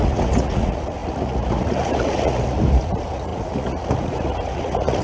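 Wind rumbling on the microphone over choppy sea water splashing and slapping against the side of a small boat.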